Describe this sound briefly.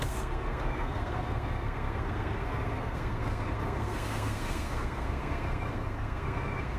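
Heavy diesel truck engine running while the bitrem backs up, with a reversing alarm beeping at an even pace throughout.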